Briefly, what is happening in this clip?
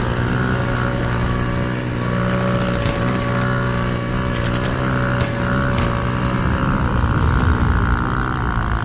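Snow bike (a dirt bike fitted with a snow track and front ski) engine running under way through powder snow.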